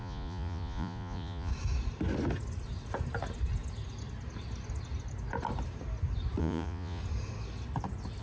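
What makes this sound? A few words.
outdoor ambience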